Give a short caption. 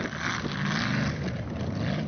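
Engines of lifted, big-tyred mud-bogging trucks running, their sound rising and falling.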